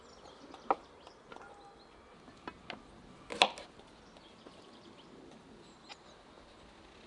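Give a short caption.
Knives trimming eggplants against a wooden cutting board: scattered sharp chops and knocks.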